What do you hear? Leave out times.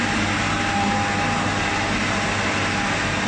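Electric hair clippers running steadily with a hum and hiss while trimming the back of the neck.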